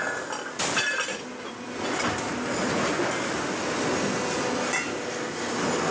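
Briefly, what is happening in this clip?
Metal-forming press shaping a sheet-metal handi pot.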